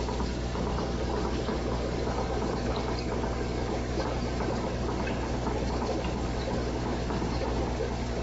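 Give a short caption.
Aquarium filter water steadily trickling and bubbling into the tank, over a low steady hum.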